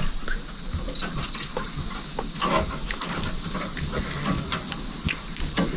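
Steady high-pitched trilling of night insects, with a few scattered light knocks and handling clicks over it.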